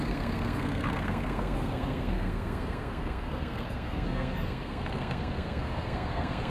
Soundscapes > Urban
Cardiff - Walking Through Town, Towards Womanby St 02
cardiff, city, citycentre, fieldrecording